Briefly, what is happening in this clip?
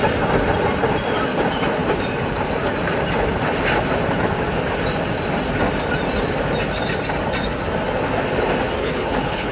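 Kobelco SK500LC tracked excavator travelling, its steel tracks squealing and clanking.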